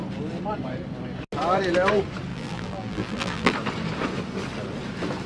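Steady low hum of an engine running, under a man's short spoken phrases, with a couple of sharp knocks about three and a half seconds in.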